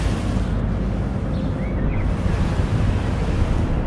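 Outdoor ambience: steady wind noise on the microphone, heaviest in the low rumble, with a faint brief chirp about two seconds in.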